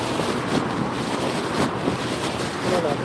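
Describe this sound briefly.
Wind buffeting a phone's microphone outdoors: a rushing noise that swells and fades in uneven gusts.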